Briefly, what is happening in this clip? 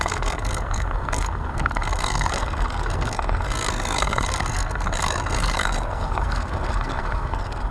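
Car driving on an unpaved gravel road, heard from inside the cabin: a steady low rumble of tyres on gravel.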